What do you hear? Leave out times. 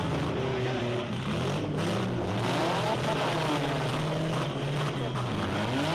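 Several compact demolition derby cars' engines running loud, each revving hard over and over, so their pitches keep rising and falling on top of one another.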